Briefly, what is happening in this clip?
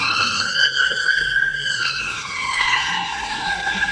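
Emergency vehicle siren on a slow wail.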